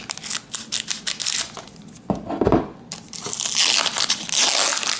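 A foil trading-card pack wrapper crinkling in the hands, then torn open with a loud, dense crackling rip about three and a half seconds in.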